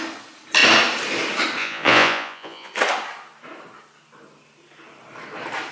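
Hair rollers and clips being rummaged through and handled: a rustling clatter about half a second in, then a sharp knock, the loudest sound, about two seconds in, and a smaller knock a second later.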